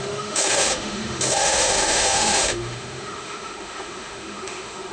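Domestic sewing machine stitching through suede: a brief burst, then a longer run of just over a second before it stops. It is running a holding seam along the edge to keep the piece from shifting before pleating.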